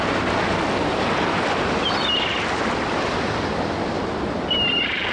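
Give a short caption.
Sea ambience of waves and wind as a steady rushing bed.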